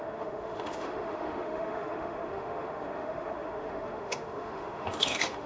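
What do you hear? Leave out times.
A 2018 RadMini electric fat-tire bike rolling on pavement.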